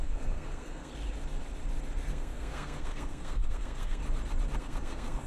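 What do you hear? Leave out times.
A scouring pad scrubbing the painted base of a barber's chair.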